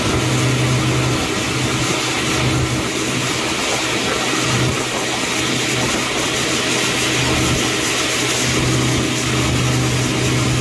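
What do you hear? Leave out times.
Motorboat engine running steadily under load while towing a tube, a steady low hum over the rush of churning water in the wake.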